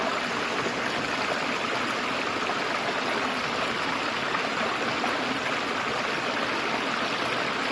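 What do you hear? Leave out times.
Woodland stream flowing: a steady, even rush of running water.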